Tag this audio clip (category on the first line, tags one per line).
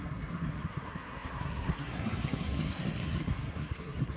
Soundscapes > Urban
car
city
driving
tyres